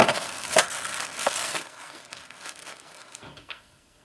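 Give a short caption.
Plastic shopping bag rustling and crinkling as it is carried, with a few sharp crackles.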